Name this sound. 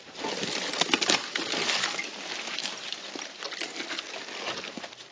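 dry leaves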